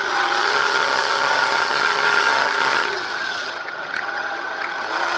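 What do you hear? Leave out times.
A 360 sprint car's V8 engine, heard from the onboard camera.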